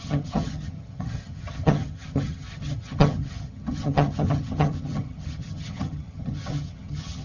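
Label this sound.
cloth rubbing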